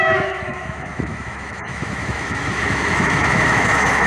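Rail maintenance draisine sounding a brief horn chord, the RP1 warning signal, which dies away within the first second. Then the rumble of the draisine passing close swells steadily louder.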